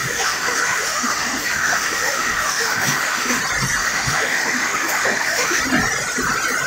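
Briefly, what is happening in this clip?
Steady rain falling, a constant even hiss without a break.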